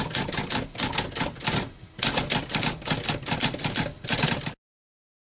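Typewriter typing: rapid key strikes, several a second, with a brief pause about halfway, stopping abruptly about four and a half seconds in.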